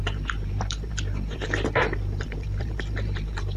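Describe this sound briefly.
Close-up eating sounds: a person biting and chewing curry and puri with wet mouth clicks and smacks, steadily throughout. Three sharp knocks stand out.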